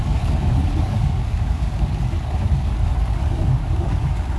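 Steady low rumble of a van driving through heavy rain on a flooded street, heard from inside the cabin, with an even hiss of rain and water over it.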